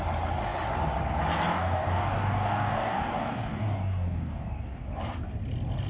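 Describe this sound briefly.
KrAZ truck's V8 diesel engine running at low revs with a steady, deep beat.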